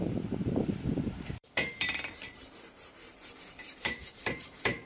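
A low rumbling noise for the first second and a half, then a farrier's steel tools striking metal at a horse's shod hoof: a series of short, ringing metallic clinks, coming faster near the end.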